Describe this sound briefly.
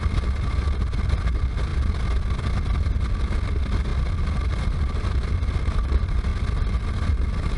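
Wind rumble on a helmet-mounted camera's microphone over the steady drone of a motorcycle cruising at highway speed.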